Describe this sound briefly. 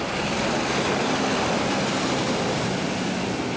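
Sirius Jet speedboat passing at speed.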